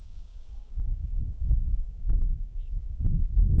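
Wind buffeting an outdoor microphone: loud, irregular low rumbling and thumping.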